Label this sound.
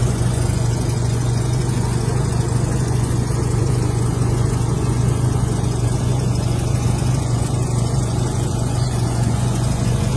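car engine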